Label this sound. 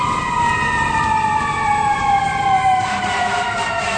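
siren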